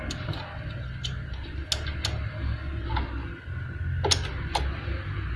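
Scattered small clicks and taps, about eight of them at uneven intervals, as hands work at a portable sewing machine's thread-tension assembly and pull out a broken thread, over a low steady hum.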